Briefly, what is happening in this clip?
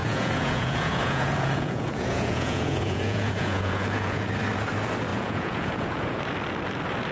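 Honda PCX 160 scooter running at cruising speed through a road tunnel, its engine steady under a dense wash of wind and road noise.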